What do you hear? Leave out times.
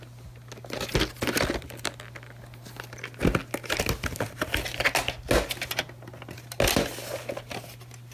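A VHS cassette and plastic clamshell cases being handled.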